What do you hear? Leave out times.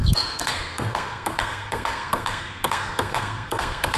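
Table tennis rally.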